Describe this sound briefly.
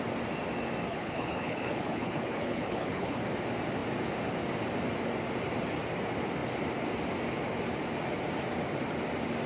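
Roll-to-roll film coating machine running, its film web travelling over the rollers: a steady mechanical noise with a faint low hum and a thin high whine.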